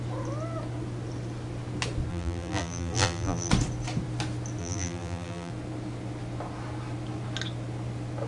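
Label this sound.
cat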